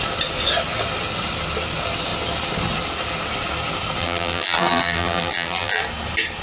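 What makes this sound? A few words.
cooking pot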